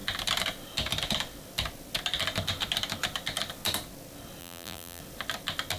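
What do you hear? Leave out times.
Typing on a SteelSeries Apex M800 mechanical keyboard with low-profile QS1 switches: quick runs of key clicks broken by short pauses, with a hefty clonk from the large space bar each time it is pressed.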